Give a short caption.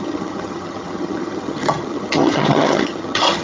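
Plastic slime containers being handled on a table.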